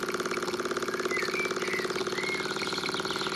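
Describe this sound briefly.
Mamod TE1A model steam traction engine running under steam, its small oscillating cylinder beating out a fast, even chuff as the crank and flywheel spin.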